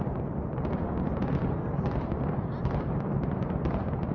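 Dense, rapid crackling and popping of fireworks and demolition explosive charges over a continuous rumble, from the combined pyrotechnic display and implosion of a 32-story hotel tower.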